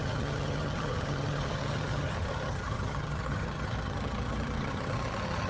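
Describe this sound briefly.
Diesel engine of a Toyota 62-6FDF25 forklift running steadily at low revs while the truck drives slowly.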